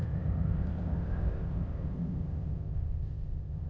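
Toyota FJ Cruiser's 4.0-litre V6 engine revving hard while driving up sand dunes, heard from inside the cabin. The engine note climbs in pitch for about the first second, then falls back.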